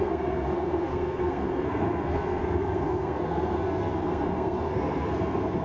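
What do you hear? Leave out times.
Steady roar of a glassblowing studio's gas-fired furnace burners.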